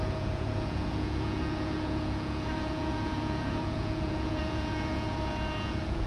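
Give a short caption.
Hitachi Zaxis 130 excavator's diesel engine and hydraulics working under load, heard from inside the cab as the bucket digs and lifts clay.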